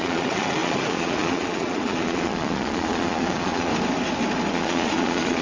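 Steel wheels of a small homemade rail draisine rolling steadily along the rails.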